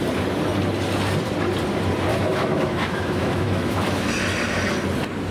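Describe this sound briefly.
Caterpillar demolition excavator's diesel engine running under load while broken concrete and brick clatter and rattle down from the building being torn apart.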